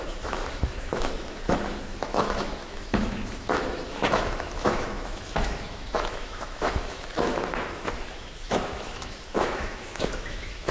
Alléves, France - Marche souterraine
Marche vers la sortie dans la grotte de Banges, changement permanent de l'acoustique suivant la forme des lieux.
France métropolitaine, France